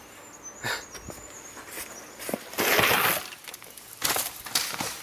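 Knocks and clatters of a mountain bike on a dirt trail, with a loud rush of noise lasting about half a second around two and a half seconds in.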